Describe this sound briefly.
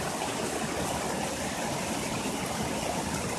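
A mountain stream cascading over rocks and a small waterfall pouring into a pool: a steady, unbroken rush of water.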